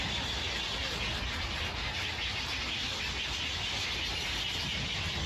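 Natural outdoor ambience: a steady, dense chorus of high-pitched animal calls over a low rumble.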